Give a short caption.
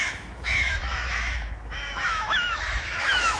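A chorus of many birds calling at once, with short overlapping chirps and calls that keep going without a break.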